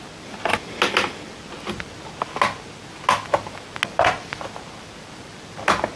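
Irregular sharp clicks and light taps, about eight over a few seconds, from a small screwdriver and hands working on a laptop's plastic bottom panel as its screws are taken out.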